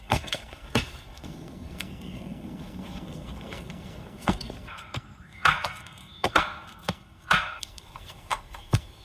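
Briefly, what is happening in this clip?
Wooden poles and logs knocking against one another as they are laid and pressed into a stake-and-log wall: a long run of sharp, irregular wooden knocks, sometimes two or three close together.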